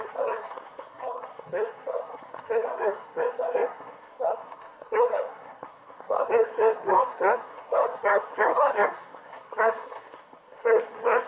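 Dogs barking: short, sharp barks, scattered at first and then in quick runs through the middle, ending with a few single loud barks.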